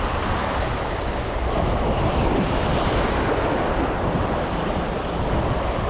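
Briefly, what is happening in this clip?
Steady wind buffeting the microphone over surf washing against the jetty.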